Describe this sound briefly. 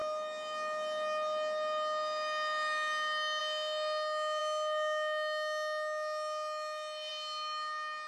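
American Signal RM-130 rotating mechanical siren sounding a steady single-pitch tone at full speed.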